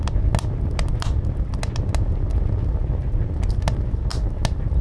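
Large wooden bonfire crackling, with sharp irregular pops a few times a second over a low steady rumble.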